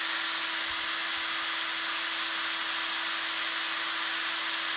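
CO-WORKS 12 V cordless impact driver running free with no load, its motor holding a steady speed with an even whine and no hammering. It is a trigger test, and the tool works normally.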